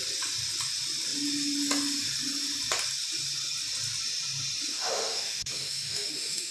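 Mutton pieces in chilli masala and oil sizzling in a kadai on a medium flame: a steady hiss with a few light clicks as green chillies go in.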